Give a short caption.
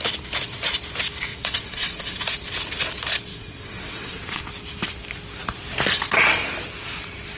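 Gloved hands handling parts of a 1991 Nissan 240SX power steering pump taken apart on a workbench: light rustling and small clicks.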